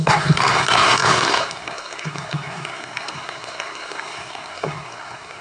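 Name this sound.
applause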